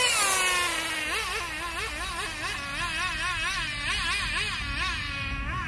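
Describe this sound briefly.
Traxxas Revo 3.3 nitro RC truck's small two-stroke nitro engine accelerating.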